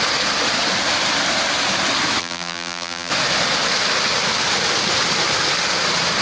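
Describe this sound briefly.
Water from a man-made, pump-fed waterfall pouring and splashing in a steady, even rush, mostly high in pitch.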